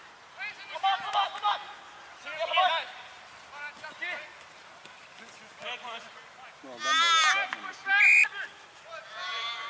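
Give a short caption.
Shouts and calls from footballers on an Australian rules football field, short raised voices coming one after another with brief quieter gaps.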